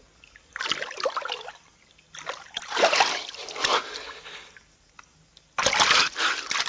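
Sea water splashing and sloshing in three loud bursts: about a second in, again from about two and a half to four seconds, and once more from about six seconds on.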